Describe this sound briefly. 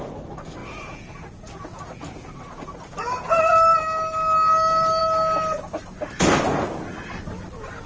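A flock of domestic chickens in a pen.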